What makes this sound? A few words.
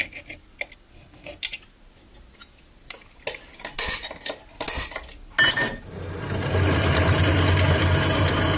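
drill press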